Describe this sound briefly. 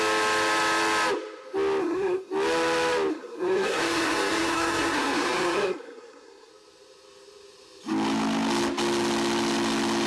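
Steam whistles blown one after another on a steam-fed stand. First comes a higher chime whistle in short and long blasts, its notes bending in pitch for a moment as the valve is feathered.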